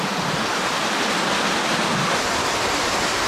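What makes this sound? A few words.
stream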